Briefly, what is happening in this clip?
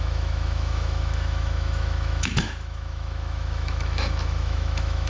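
Pneumatic brad nailer firing into wooden window trim.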